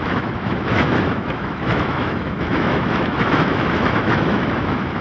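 Wind buffeting the microphone in gusts, a loud rumbling rush that swells and eases every second or so.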